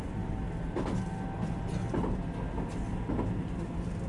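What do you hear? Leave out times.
Running sound of the JR Kyushu 817 series electric train, motor car KuMoHa 817-1009, heard from inside the car while under way. A steady low rumble.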